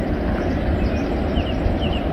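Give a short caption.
Steady noise of ocean surf, with wind rumbling on the microphone.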